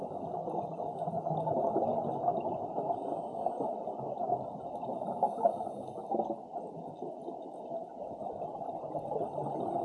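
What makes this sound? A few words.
underwater bubbles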